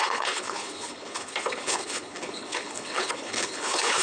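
Plastic heater-box housing parts of a Mercedes W123 being handled and pressed together: a series of irregular clicks and knocks, with a denser rattle of them near the end.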